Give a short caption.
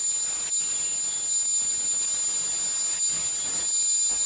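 Bandsaw running and cutting a poplar board: a steady high-pitched whine over a constant hiss.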